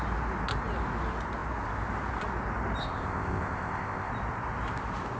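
Steady outdoor background noise with faint, short bird chirps now and then, and a single sharp click about half a second in.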